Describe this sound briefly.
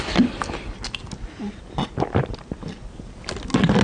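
Close-miked chewing of crispy hard-shell beef tacos: soft wet chewing broken by sharp, scattered crunches of the fried corn shells.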